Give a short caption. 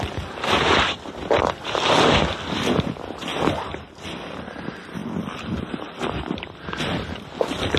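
Footsteps in deep snow.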